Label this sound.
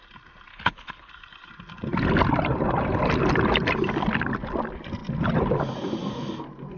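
scuba regulator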